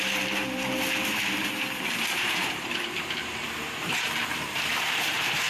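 A brick-and-wood house being knocked down by an excavator: wood cracking and splintering as debris crashes down in repeated surges.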